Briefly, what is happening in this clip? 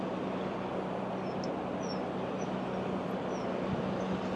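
Diesel engine of a loaded inland cargo barge running with a steady low drone as the vessel moves slowly.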